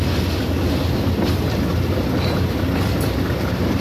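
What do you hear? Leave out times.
Train running along the track, heard from on board: a steady low rumble of wheels on rails, with a few sharp clicks.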